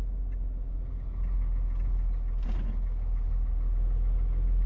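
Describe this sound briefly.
Scania V8 truck engine and road noise heard from inside the cab, a steady low rumble while driving.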